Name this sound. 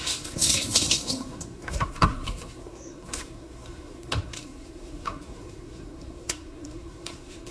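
whetstone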